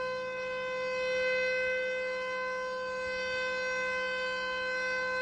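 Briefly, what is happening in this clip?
Public warning siren sounding one long, steady tone that does not rise or fall, signalling the time to break the Ramadan fast (iftar).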